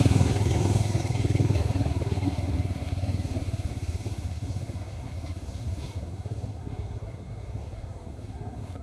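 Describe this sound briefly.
A motor vehicle driving past.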